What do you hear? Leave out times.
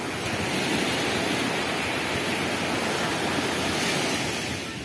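Surf breaking and washing up a sandy beach, a steady rush of waves with wind buffeting the microphone.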